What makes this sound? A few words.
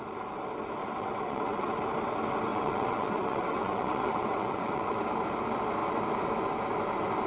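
propane torch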